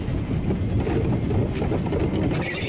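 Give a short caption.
1943 Davenport-built steam locomotive running along the track, heard from its cab as a continuous rumble of engine and wheels.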